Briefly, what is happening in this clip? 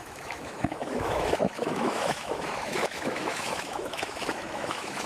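Feet wading through a shallow stream: irregular splashes over the steady rush of flowing water.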